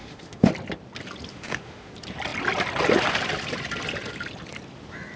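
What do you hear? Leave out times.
Water sloshing and splashing in a large steel pot as raw chicken pieces are washed by hand, in three swells.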